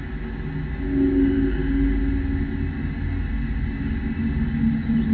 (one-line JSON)
{"title": "Praha, Bělohorská - unused trampole", "date": "2011-06-21 16:55:00", "description": "mic at different position", "latitude": "50.09", "longitude": "14.38", "altitude": "300", "timezone": "Europe/Prague"}